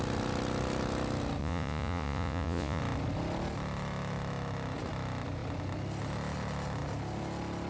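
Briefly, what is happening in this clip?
A motor vehicle engine running on the road, its pitch dipping and climbing back up several times as the revs change.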